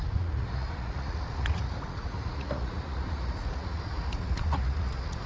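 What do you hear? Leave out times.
Wind buffeting the microphone over open water: a steady, uneven low rumble, with a few faint short ticks.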